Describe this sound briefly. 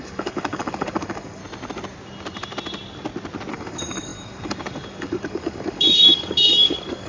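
Street traffic: vehicle horns honking.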